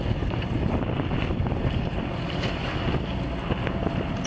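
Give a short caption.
Wind buffeting the microphone over a boat's engine running steadily at sea.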